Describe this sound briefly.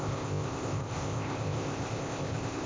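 Steady jet engine roar and rushing air noise from military jet aircraft in flight, with a strong low hum underneath.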